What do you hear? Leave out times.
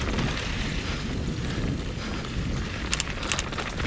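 Wind buffeting the microphone over the rumble and clatter of a fast ride down a rough dirt trail: a constant low roar with irregular knocks and rattles, and no engine note.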